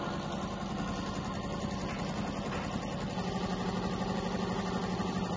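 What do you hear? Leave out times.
Multi-needle single-head computerized embroidery machine running at stitching speed: a steady, rapid mechanical running with a constant hum.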